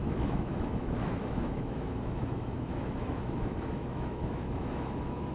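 Suzuki GSF1250 Bandit's inline-four engine running on the move, under steady wind rush over the microphone.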